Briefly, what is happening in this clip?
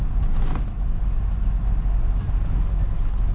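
London bus heard from on board while driving along: a steady low engine and road rumble.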